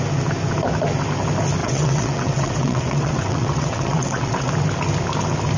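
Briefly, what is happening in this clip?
Thick coconut-milk fish head curry bubbling in a steel pot, a dense run of small bubbles popping over a low steady hum.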